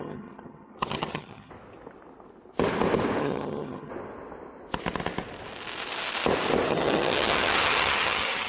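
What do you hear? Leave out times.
Winda 'Angry Pandas' 500-gram fireworks cake firing its shots in sequence.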